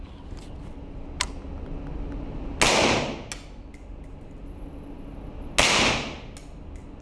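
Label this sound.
rifle gunshot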